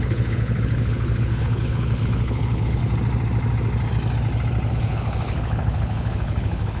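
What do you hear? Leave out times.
Engine-driven paddy thresher running steadily, its small engine chugging under load as the drum threshes rice straw.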